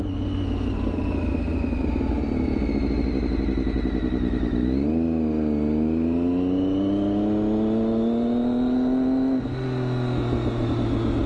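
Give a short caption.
Motorcycle engine on a moving bike, running at a mostly steady pitch with a few abrupt drops in pitch at gear changes.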